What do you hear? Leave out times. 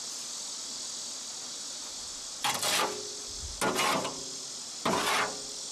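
Wet concrete being tipped and scraped out of a wheelbarrow into a post hole, six short bursts of scraping and clanking from the tub, over a steady high buzz of insects.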